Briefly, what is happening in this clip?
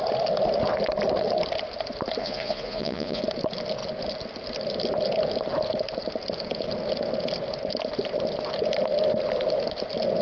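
Water sloshing and gurgling around an underwater camera held by a snorkeler, with scattered small clicks and a steady mid-pitched hum.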